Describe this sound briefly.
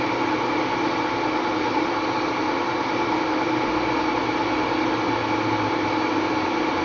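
Metal lathe running, its four-jaw chuck spinning, with a steady hum and gear whine.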